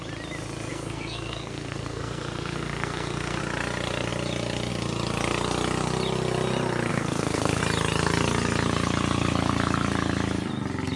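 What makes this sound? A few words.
engine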